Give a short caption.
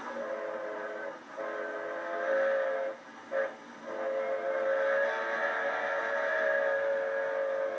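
A train running along the track.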